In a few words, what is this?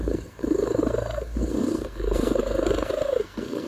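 cat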